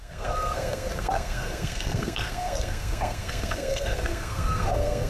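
Underwater sound picked up by a camera just below the surface: a steady low rumble of moving water, joined about half a second in by many short squeaks, chirps and clicks.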